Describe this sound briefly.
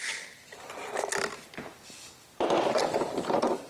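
Safety wire and pliers being handled against the steel bolt heads of a Model T clutch assembly. Scattered sharp clicks and scrapes come first.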